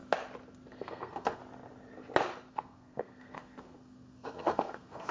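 Handling noise from a toy being unboxed: scattered sharp clicks and knocks of plastic and cardboard packaging, then denser rustling near the end as the box is worked with scissors. A faint steady hum runs underneath.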